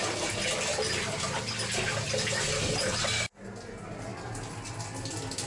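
Water pouring and splashing on a wet stone floor: a steady hiss that cuts off suddenly about three seconds in, leaving a quieter steady background noise.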